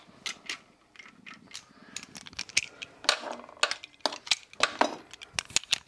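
Steel sockets from a socket set clinking against each other and the metal bench as they are handled and sorted, a run of irregular sharp metallic clicks.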